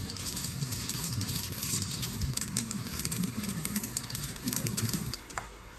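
Wooden pestle grinding whole sesame seeds in a ridged ceramic grinding bowl: a steady gritty rubbing and crunching that stops about a second before the end. A short light clink follows.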